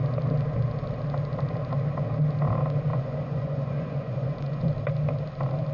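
Grob 103 glider rolling along a paved runway: a steady rumble from its wheel on the pavement carried through the airframe into the cockpit, with a few light knocks and rattles.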